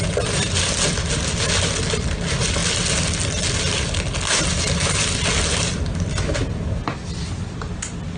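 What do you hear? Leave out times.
Packaging rustling and crinkling as a small diffuser is worked out of its box.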